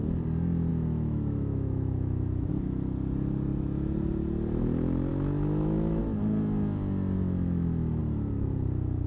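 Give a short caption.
Ducati Hypermotard 939's 937 cc L-twin engine running under way, its pitch climbing under acceleration and falling as the throttle is eased, several times over. A low wind rumble on the microphone sits underneath.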